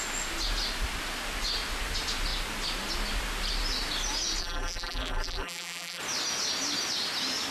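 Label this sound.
birds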